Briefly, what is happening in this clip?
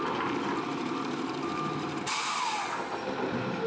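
CCC LET2 front-loader garbage truck at work: diesel engine and hydraulics running while a steel dumpster clangs at the top of the lift.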